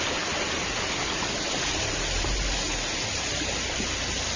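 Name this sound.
waterfall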